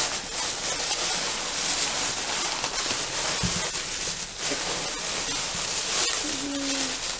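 Packaging rustling as hands dig through a parcel, a continuous uneven rustle with small crackles throughout.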